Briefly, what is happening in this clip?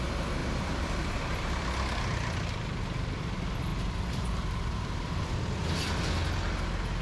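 Steady engine and road noise of a motor scooter riding slowly through city traffic, with other vehicles' engines around it.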